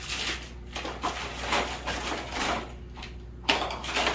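Someone rummaging through things: irregular rustling and light clattering, with a short lull about three seconds in and a sudden rustle after it.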